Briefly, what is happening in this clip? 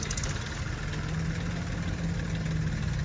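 Diesel engines of an Escorts Digmax backhoe loader and a tractor running together.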